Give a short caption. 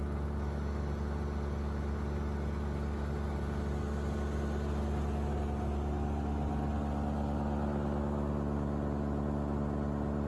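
Ford-New Holland 8670 tractor's six-cylinder diesel engine running steadily, turning a New Holland F62B forage blower through the PTO shaft. The sound is loud and even, with no change in engine speed.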